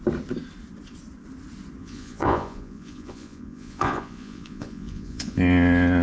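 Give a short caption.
Heavy steel and cast-iron milling-machine parts handled on a wooden workbench.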